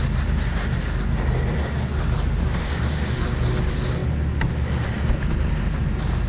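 Paper towel rustling and rubbing as steaks are patted dry on a wooden cutting board, over a steady low hum. A single sharp click about four seconds in.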